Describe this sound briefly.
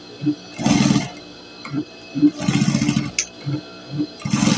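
Industrial sewing machine stitching through denim in stop-start runs.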